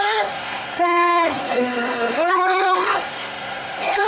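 A young girl singing solo, without accompaniment, in a few long held notes; the last note slides up and is held for most of a second.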